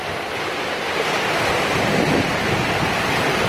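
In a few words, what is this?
ocean surf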